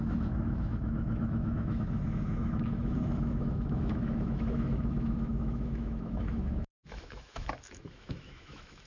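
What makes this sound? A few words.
boat motor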